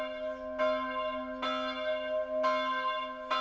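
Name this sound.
church bell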